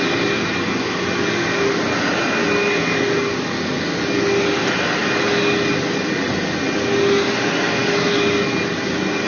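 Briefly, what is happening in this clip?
Upright vacuum cleaner running continuously as it is pushed back and forth over carpet, a steady motor hum throughout.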